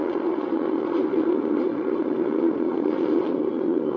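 Steady low rumble of USAF Thunderbirds F-16 fighter jets' engines as the formation flies overhead.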